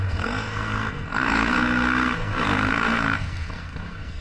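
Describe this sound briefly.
Dirt bike engine revving hard, its pitch climbing and dropping again and again as the rider works through the gears, with a steady rumble of wind buffeting on the helmet camera's microphone.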